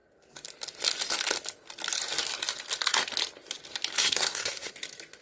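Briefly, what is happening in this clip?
The wrapper of an Absolute Football trading-card pack being torn open and crinkled.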